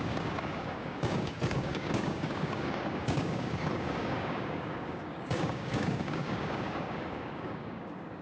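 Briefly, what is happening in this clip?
Fireworks display.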